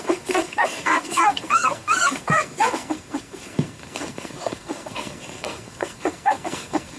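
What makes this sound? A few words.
puppy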